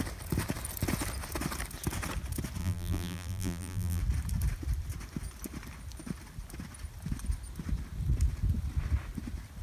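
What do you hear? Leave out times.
Hoofbeats of a ridden horse cantering on sand arena footing, growing louder and fainter as it circles past.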